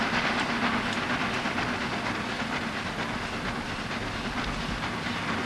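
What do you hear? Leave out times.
National Railways of Zimbabwe Garratt steam locomotive working hard as it approaches, its exhaust beating out rapid, even chuffs with a hiss of steam.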